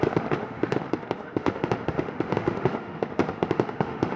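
Aerial fireworks bursting overhead: a dense, continuous run of sharp pops and crackles, many a second, without a pause.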